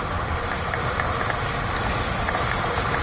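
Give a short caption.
Wind buffeting the microphone and the bike's tyres rumbling over a rough, potholed road as it rolls downhill, with many small clicks and rattles.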